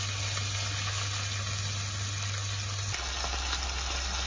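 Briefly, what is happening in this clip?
Food frying in a hot pan: a steady sizzle with a low hum underneath.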